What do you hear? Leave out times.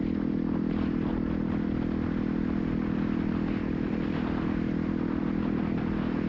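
Yamaha WR250R's single-cylinder 250 cc engine running at a steady cruise.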